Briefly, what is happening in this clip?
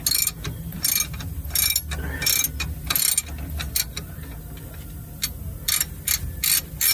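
Hand socket ratchet clicking on each back-swing while unscrewing the oil check plug on a truck's rear differential.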